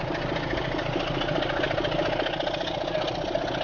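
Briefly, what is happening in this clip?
Heavy diesel locomotive engine running with a steady low rumble.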